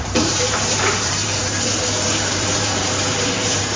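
Water running steadily from a kitchen tap into the sink and down the drain, a continuous hiss that starts just after the beginning.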